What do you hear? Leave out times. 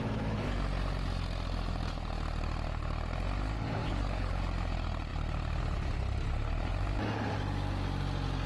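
Heavy diesel engines of farm tractors and a loaded tipper truck running steadily under the load of a recovery pull, their pitch wavering slightly.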